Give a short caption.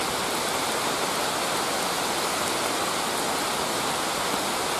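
Steady rain falling.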